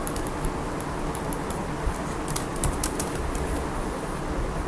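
Computer keyboard typing: irregular, scattered keystrokes, over a steady low background hum.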